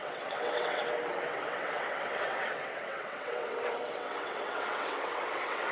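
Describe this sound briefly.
Heavy trucks and a front-end loader running on a snow-covered city street, with cars passing; a steady traffic din that swells and fades as vehicles go by.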